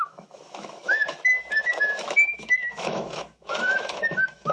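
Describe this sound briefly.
A man whistling a tune in short stepping notes over repeated clatter and knocks of kitchen things.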